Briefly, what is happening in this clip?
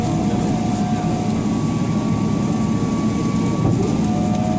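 Inside the cabin of a Boeing 777 taxiing, its GE90 engines running at low power.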